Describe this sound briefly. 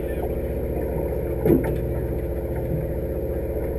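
Steady hum of a sportfishing boat's engine running, with a few scattered knocks on deck.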